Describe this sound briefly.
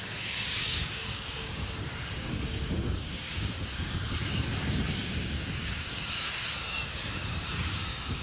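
Twin GE Honda HF120 turbofans of a HondaJet HA-420 whining at taxi power, several high tones drifting slightly in pitch as the jet turns, over a continuous low rumble.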